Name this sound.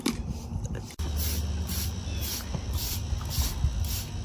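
shedding blade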